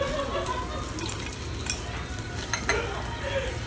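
Meat sizzling on a tabletop yakiniku grill, a steady hiss with a few light clicks.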